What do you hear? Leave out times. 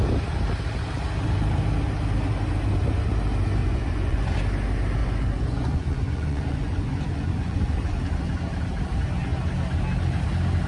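Engines of vintage long-hood trucks running low and steady as the trucks drive slowly past.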